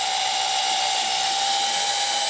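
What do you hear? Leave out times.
Small electric oil-change pump whining steadily as it sucks warm engine oil up the dipstick tube of an inboard/outboard boat engine.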